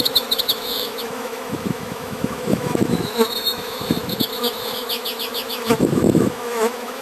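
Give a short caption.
Honeybees buzzing in a steady drone around a freshly installed package hive.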